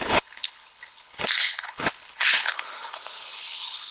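A cold aluminium can of Reign energy drink being cracked open: two sharp snaps of the pull tab about a second apart, the second followed by a fizzing hiss of escaping carbonation that fades over about two seconds.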